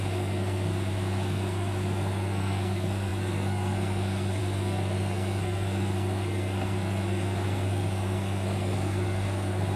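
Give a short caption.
Truck-mounted borewell drilling rig running at a steady pace, a constant low machine hum under a steady hiss of air and water spraying out of the bore as the well yields water.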